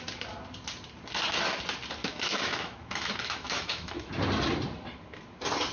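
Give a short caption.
Spice containers being shaken over a frying pan, giving short bursts of rattling, clicking sounds with brief pauses between.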